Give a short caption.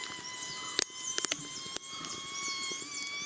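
Wood fire in a brick hearth with green chillies, tomato and onion roasting over the embers: a steady thin whistle that slowly rises in pitch, a few sharp crackling pops, and birds chirping.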